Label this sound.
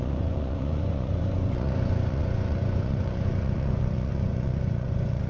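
outboard motor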